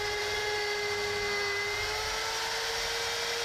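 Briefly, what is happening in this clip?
Small electric router running with a steady high whine while its bit cuts a slot into a cast-iron brake disc.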